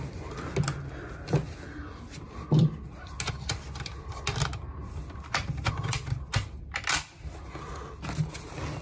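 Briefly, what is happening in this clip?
M1 Garand being loaded: clicks and metallic clatter of handling as a five-round en bloc clip of cartridges goes into the rifle. There is a quick run of clicks.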